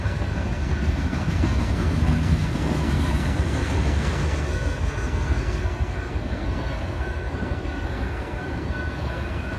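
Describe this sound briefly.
Freight train cars rolling past a grade crossing: a steady rumble with the clatter of wheels over the rails. A steady high tone runs throughout.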